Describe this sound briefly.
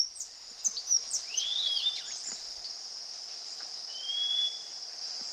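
Forest birds calling with many short, sweeping chirps, overlapping each other.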